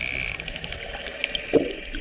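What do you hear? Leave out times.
Underwater noise picked up by a diving camera: water rushing and sloshing with low rumbling and scattered knocks.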